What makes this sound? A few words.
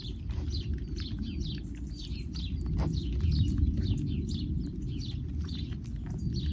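bird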